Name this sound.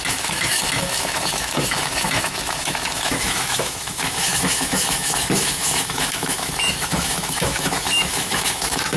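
spatula stirring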